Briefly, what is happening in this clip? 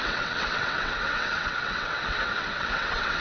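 Steady rushing of wind and water past a windsurfer sailing on choppy water.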